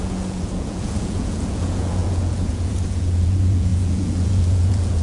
ambient recording from the top of Hill 88